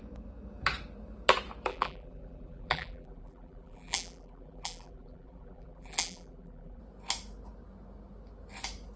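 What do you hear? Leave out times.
A series of sharp, irregular clicks and taps of small hard objects, about twenty in all.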